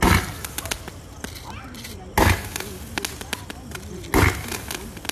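A Sivakasi 30-shot 'Peacock Dance' fireworks cake firing: three sharp shots about two seconds apart, each fading quickly, with smaller pops between them.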